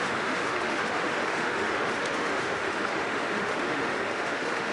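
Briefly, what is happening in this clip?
Sustained applause from a large audience, many hands clapping together in a dense, steady patter that starts abruptly.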